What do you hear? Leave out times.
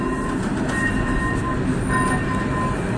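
A regional passenger train running along the track, heard from its last carriage, a BDs450: a steady rumble of wheels and running gear.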